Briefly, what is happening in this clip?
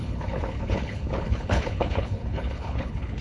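Irregular footsteps and light taps on a hard store floor, over a steady low background hum from the building.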